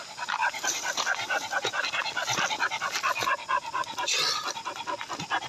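A young hunting dog panting quickly and steadily, with one short, louder breathy burst about four seconds in.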